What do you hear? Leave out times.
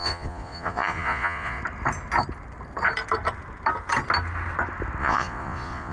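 A run of irregular sharp clicks and knocks, with stretches of scraping between them, from something mechanical being handled.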